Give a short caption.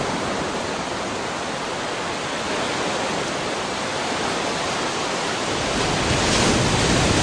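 Ocean surf.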